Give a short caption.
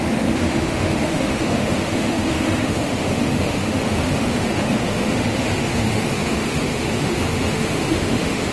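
Steady rush of a stream's water cascading over rocks at a waterfall.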